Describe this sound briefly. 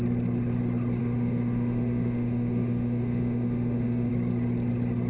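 Steady, unchanging hum of a reef aquarium's water pumps, picked up by a camera submerged in the tank: a low drone with a strong low tone and its overtone, carried through the water.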